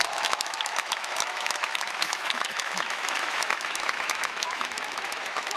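Audience applauding, a dense steady patter of many hands clapping that cuts off abruptly near the end.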